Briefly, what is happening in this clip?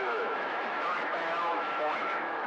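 CB radio receiving distant stations by skip on channel 28.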